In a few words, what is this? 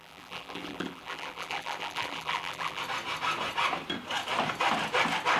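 hacksaw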